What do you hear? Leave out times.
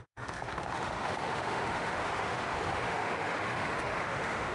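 Applause from a seated audience of legislators.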